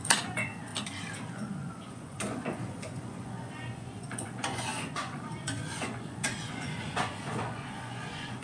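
Long steel ladle stirring in a large metal kadai of thick food, with scattered clinks and scrapes of metal on metal.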